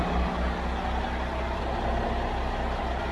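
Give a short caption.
Loud, steady engine-room machinery noise from a yacht running underway.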